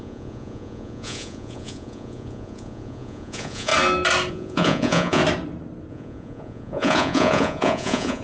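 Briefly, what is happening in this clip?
Metal air fryer oven accessories, a rotisserie rod and racks, clinking and knocking against the oven's stainless-steel cavity as they are handled and slid into place.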